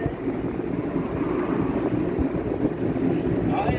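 Steady rumble of a moving vehicle driving along a city road, with traffic noise around it.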